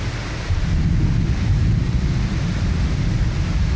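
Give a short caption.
Heavy rain pouring steadily in a thunderstorm.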